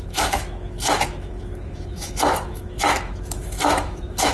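Chef's knife slicing a red sweet pepper into thin strips on a wooden cutting board: about six separate, unevenly spaced knocks of the blade striking the board.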